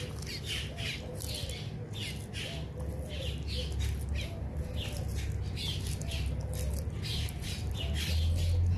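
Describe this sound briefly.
Sulcata tortoise chewing bell pepper and greens: a dense, irregular run of crisp crunches and bites.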